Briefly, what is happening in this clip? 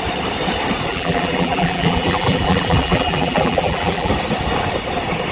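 Freight train running past.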